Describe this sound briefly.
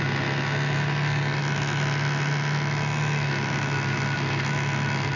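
Engine of a side-by-side utility vehicle running steadily while it drives along a grassy track.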